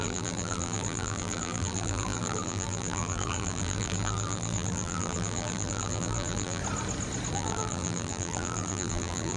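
Insects trilling steadily, a high, rapidly pulsing chirr that never lets up, with faint short chirps repeating about twice a second lower down.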